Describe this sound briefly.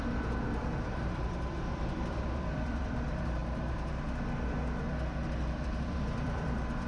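A U650 tractor's four-cylinder diesel engine running at a steady speed under way, heard from inside the cab: an even, unbroken hum.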